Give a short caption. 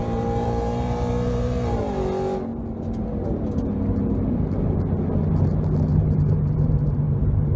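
2014 Mustang GT's 5.0 V8 with a muffler-delete exhaust, pulling hard at full throttle, heard from inside the cabin.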